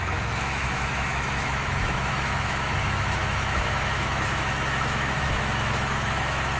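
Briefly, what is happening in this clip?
A fishing boat's engine running steadily at idle, with an even hiss above it.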